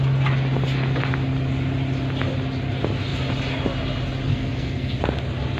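A steady, low, even-pitched hum of a running motor or engine. A few short sharp clicks fall over it, one of them louder about four and a half seconds in.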